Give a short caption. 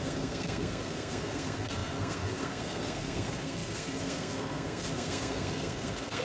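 Hands rubbing moistened semolina grains in a glass bowl: a faint, gritty rustling as the oil, butter and water are worked into the semolina with the fingers instead of kneading, to make makrout dough.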